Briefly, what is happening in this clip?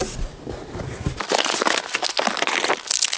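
Plastic wrapping and packaging crinkling and rustling in irregular sharp crackles as the plastic-bagged turntable parts and speakers are unpacked from their box.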